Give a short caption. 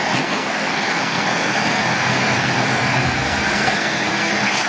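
Bandit wood chipper running loud and steady at working speed while branches are fed in, with scattered crackling as wood passes through.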